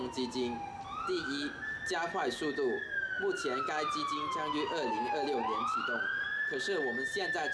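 An emergency vehicle's siren wailing: a slow tone that rises over about a second and a half, then falls over about three seconds, then rises and falls again, heard over continuing speech.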